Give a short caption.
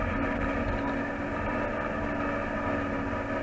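John Deere 8800i self-propelled forage harvester running under load, heard from inside its cab.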